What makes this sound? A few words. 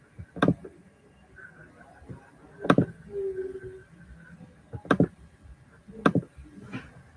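computer mouse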